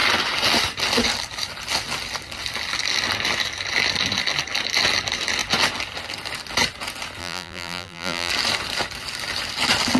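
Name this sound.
plastic bag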